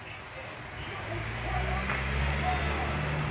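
A low, steady rumble that grows louder about half a second in, with a faint light knock partway through.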